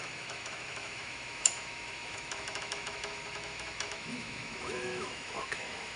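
Creality Ender-3 V2 3D printer at the start of a print: its fans whir steadily. There is a sharp click about one and a half seconds in and a short motor tone about four and a half seconds in.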